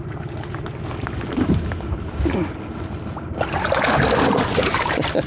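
Water splashing at the lake surface as a bass is let go from the hand and kicks away, starting about three and a half seconds in after a low steady background.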